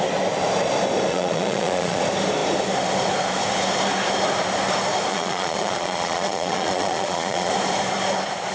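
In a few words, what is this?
freight train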